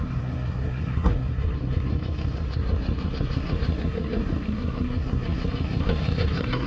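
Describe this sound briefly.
Jeep Grand Cherokee WJ's 2.7 CRD five-cylinder common-rail turbo-diesel idling steadily, heard at the tailpipe. This engine blows white and black smoke, which the owner blames on worn piston rings.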